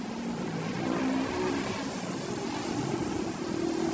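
A motor vehicle engine running under a steady hum, its pitch climbing in steps.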